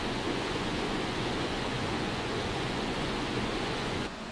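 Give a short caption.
Mountain stream rushing over rocks, a steady roar of water.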